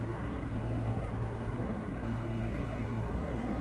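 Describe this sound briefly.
Tokyo Metro Ginza Line subway train standing at the platform with its doors open: a steady low hum from the train's equipment over a wash of station noise.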